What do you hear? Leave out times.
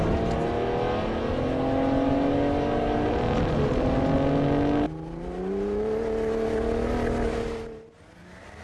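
Ford F-150 Raptor's twin-turbo V6 engine revving hard during off-road driving, its pitch repeatedly rising and falling.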